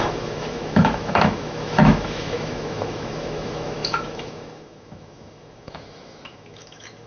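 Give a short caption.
A small clear plastic tank being handled, with four knocks.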